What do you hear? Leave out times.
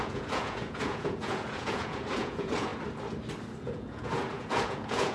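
Several cats eating canned wet food from tins on a tile floor.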